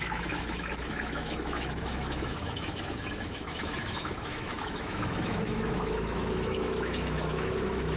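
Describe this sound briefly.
Small garden water feature running: a steady stream of water falling from a tipped pot into a basin of water.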